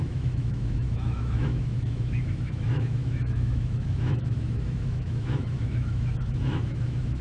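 Banger racing car's engine idling steadily, heard from inside its stripped-out cabin, with a brief swell in the sound about every second and a half.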